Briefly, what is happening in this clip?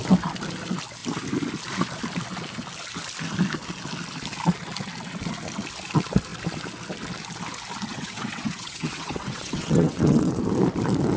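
Garden hose spraying a steady stream of water into an inflatable paddling pool, with a small dog splashing as it wades through the water.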